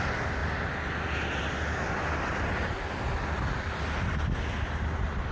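Steady seaside ambience: a low rumble under a soft hiss, with small waves washing onto a stone shore.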